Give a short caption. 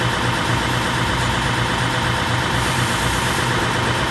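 Steady hum of running production machinery: the strip-feed drive and motors of an optical inspection machine checking a stamped metal strip.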